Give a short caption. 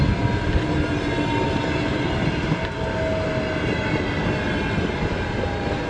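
EP20 electric locomotive and its passenger coaches passing at speed: a steady electric whine that slowly rises, over wheels clattering on the rails.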